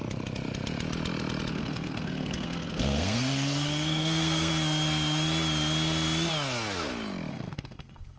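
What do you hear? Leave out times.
Stihl two-stroke chainsaw idling, blipped a few times.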